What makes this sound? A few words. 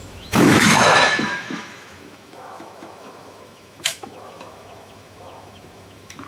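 rifle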